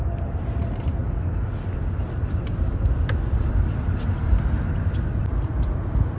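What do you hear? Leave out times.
Low, steady rumble of wind on the microphone.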